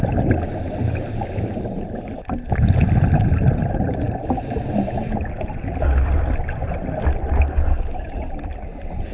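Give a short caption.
Scuba diver breathing through a regulator, heard underwater: surging rumbles of exhaled bubbles with hissy inhales between them.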